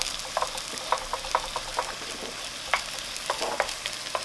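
Eggs frying with onion in oil in a nonstick skillet, a steady sizzle, with irregular light taps and scrapes of a wooden spatula against the pan.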